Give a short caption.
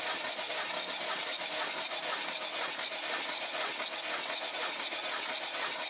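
Mitsubishi Triton's 2.5-litre 4D56U turbo-diesel being cranked over by its starter motor for a compression test on cylinder three, with the gauge fitted through a dummy injector.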